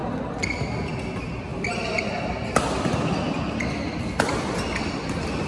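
Badminton rally: several sharp racket-on-shuttlecock hits about a second apart, with short squeaks of court shoes on the mat and background chatter.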